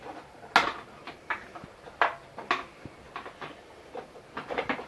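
Plastic parts of a Ben 10 Rustbucket toy playset clicking and knocking as they are handled and pushed into place: a scatter of faint, irregular clicks, with one sharper knock about three-quarters of a second in.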